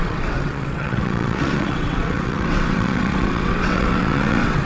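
Motorcycle engine running steadily while riding, under heavy wind rumble on the microphone; the engine note grows stronger in the middle and eases off near the end.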